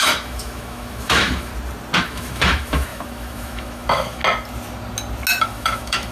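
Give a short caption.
A metal spoon and ceramic dishes clinking and scraping as salad is spooned from a bowl onto a plate.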